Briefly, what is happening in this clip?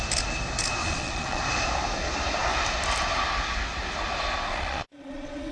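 Distant airliner's engines running on the airport runway, a steady rushing rumble with heavy low end.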